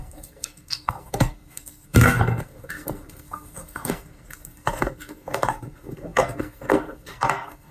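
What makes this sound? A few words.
chewing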